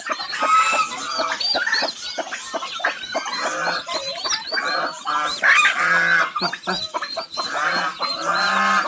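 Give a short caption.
A crowd of baby chicks peeping without pause in many short, high chirps.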